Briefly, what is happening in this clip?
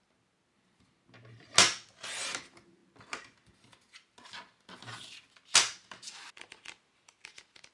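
Sliding-blade paper trimmer cutting card stock: groups of short, sharp slicing strokes and clicks as the blade runs along the rail, with paper handled between cuts.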